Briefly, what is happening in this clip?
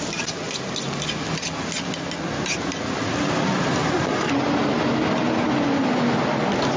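Batter sizzling in the hot cups of a chrysanthemum-bread (gukhwappang) griddle mold.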